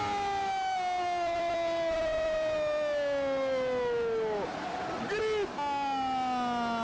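A sports commentator's drawn-out goal shout: one long held cry of about five seconds, slowly falling in pitch, then after a brief break a short call and a second long held cry.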